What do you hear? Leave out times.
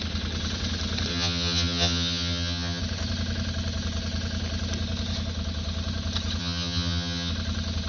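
Quad (ATV) engine running steadily.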